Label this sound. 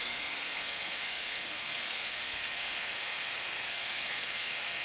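electric drill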